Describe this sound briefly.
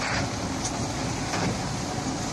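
HT-1000 double-extruder stretch film making machine running.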